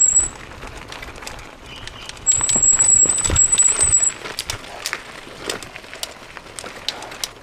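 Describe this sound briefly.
Mountain bike riding over a gravel and sand trail, with tyre crunch and rattling knocks throughout.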